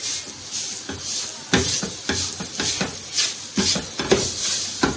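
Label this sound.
spatula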